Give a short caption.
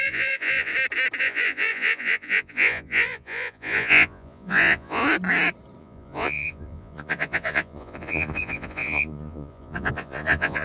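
Hunters' hand-blown duck calls giving strings of quacks and rapid chattering feed calls, loud and close, in runs with short breaks, calling to a flock of ducks circling overhead.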